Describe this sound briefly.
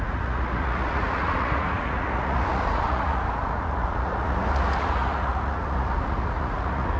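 Road noise from a car driving through city traffic.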